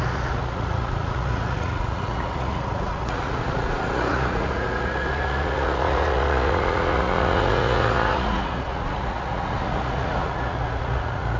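Motorcycle engine running while riding, with road and wind noise. About three seconds in, an engine note climbs steadily in pitch for several seconds as a vehicle accelerates, then drops away.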